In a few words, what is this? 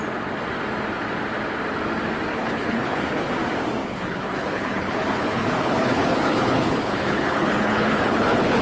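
truck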